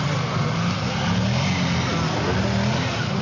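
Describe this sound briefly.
Trials motorcycle engine revving, its pitch rising and falling repeatedly as the rider works the throttle through a muddy woodland section.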